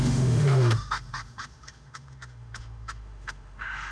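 Dodge Charger Scat Pack's 392 HEMI V8 revved hard once, very loud for about a second, pitch rising and falling back, then settling to a steady idle. A string of short, sharp, irregular clicks follows over the idle.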